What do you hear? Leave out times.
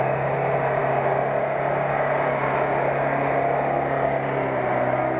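Off-road 4x4 engine running steadily under load as the vehicle crawls up a steep dirt track.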